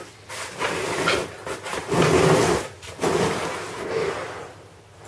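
Corrugated cardboard boat sections scraping and rubbing against each other as one is slid and pushed onto the other, in several scraping strokes, the loudest about two seconds in.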